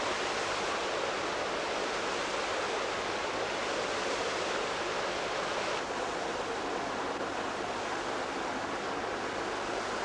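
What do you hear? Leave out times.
Rocky stream rushing over stones, a steady rush of water.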